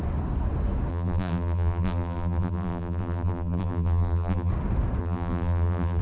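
Steady low outdoor rumble with a faint steady hum and a few faint, brief high clicks.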